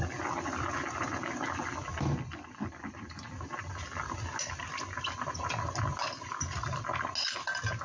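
A pot of doenjang-jjigae bubbling at a rolling boil, with one sharp metallic knock about two seconds in. Toward the end comes a run of clinks, a spoon against a ceramic bowl as chopped zucchini and radish are tipped into the pot.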